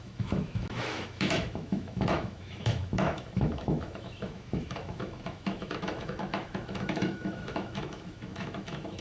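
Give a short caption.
Phillips screwdriver turning out screws from a chainsaw's handle and plastic housing, with irregular small clicks, scrapes and knocks as the tool and parts are handled.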